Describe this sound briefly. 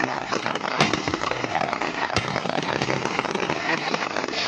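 Aerial fireworks display: a continuous, dense crackle of bursting shells and crackling stars, with many sharp pops layered over it and no let-up.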